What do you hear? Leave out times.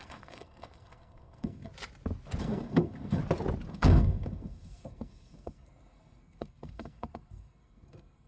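Footsteps and small knocks.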